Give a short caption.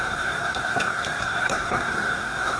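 Keys on an Elektronika MK-161 programmable calculator keypad being pressed one at a time.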